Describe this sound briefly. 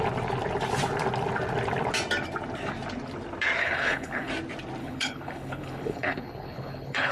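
Thick curry boiling hard in a large open metal pot, a steady bubbling with many small pops as it reduces.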